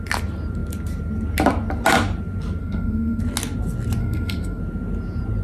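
Sharp plastic clicks of a paint marker's cap being worked off and on, the loudest about two seconds in, followed by a few lighter clicks and taps.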